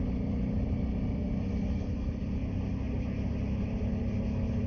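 Honda Transalp motorcycle's V-twin engine running steadily while riding along, a constant low engine hum under road and wind noise.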